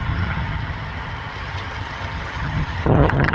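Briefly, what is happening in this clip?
Wind buffeting a helmet-mounted GoPro's microphone over a low rumble.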